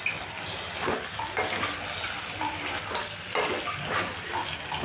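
A spatula stirring and scraping thick beef masala around a frying pan, with a light sizzle of the fry underneath. There are several sharper scrapes, the strongest about three and a half seconds in.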